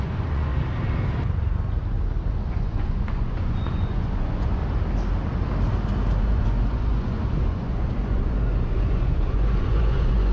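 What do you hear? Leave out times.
Street traffic noise: a steady rumble of passing vehicles.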